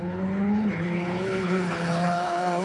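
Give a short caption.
Racing karts' Rotax DD2 125cc two-stroke engines, one or more at a time, screaming past, the pitch climbing and dropping over and over with throttle and braking through the corners.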